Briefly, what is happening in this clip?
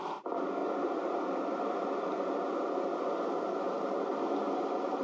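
Steady water noise in a marine touch tank.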